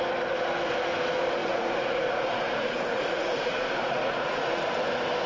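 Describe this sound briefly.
Diesel power car of a High Speed Train running and pulling out.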